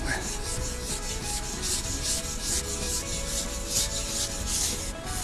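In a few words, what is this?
clothing rubbing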